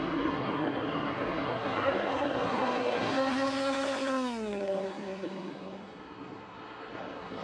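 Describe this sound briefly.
Le Mans endurance race cars passing one after another at flat-out speed, well over 200, each engine note dropping sharply in pitch as the car goes by. There are about five pass-bys.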